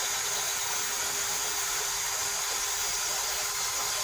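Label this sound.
electric drill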